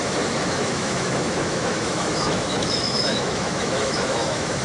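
Eizan Electric Railway electric railcar with nose-suspended (tsurikake) traction motors running along the line, a steady loud running noise heard from inside the car. Faint high wheel squeals come through about halfway in.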